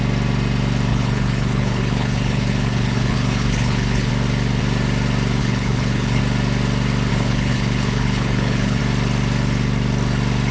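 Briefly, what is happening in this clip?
Zero-turn riding mower's engine running at a steady, unchanging speed.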